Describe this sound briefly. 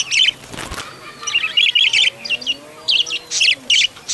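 Flock of budgerigars chattering in repeated short bursts of high chirps and warbles, with a few broader whooshing flutters of wings among them.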